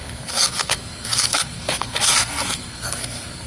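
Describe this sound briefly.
Spade and hand trowel blades scraping and cutting into soil in short, irregular strokes, digging out an aluminium ant-hill cast.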